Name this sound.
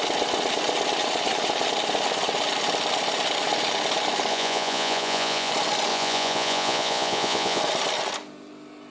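embroidery machine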